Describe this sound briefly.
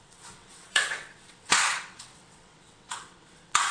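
Ball-peen hammer striking something hard. A few separate blows come first.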